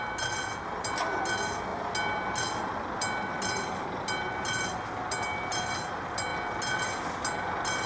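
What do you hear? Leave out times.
Classic mechanical warning bell of an AŽD 71 level-crossing signal ringing in steady, evenly spaced strokes, warning that a train is approaching.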